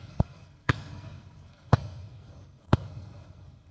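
A volleyball being bumped underhand off the forearms against a gym wall, in a run of sharp slaps about once a second.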